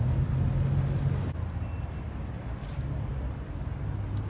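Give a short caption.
Sports-car engine idling in street traffic, a steady low hum.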